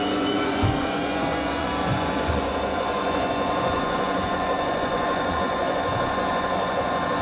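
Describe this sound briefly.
JUlaVIE cold press juicer running after being switched on.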